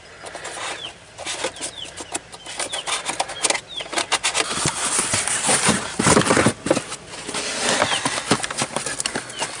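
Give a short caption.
Rustling and scraping of a car's floor carpet and foam insulation mat being pushed back into place by hand, with scattered clicks and knocks.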